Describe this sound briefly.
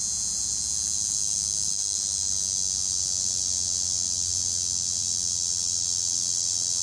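Cicadas singing: a noisy, steady, high-pitched buzz that never lets up.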